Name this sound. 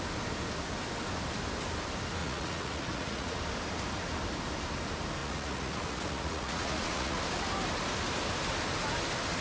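river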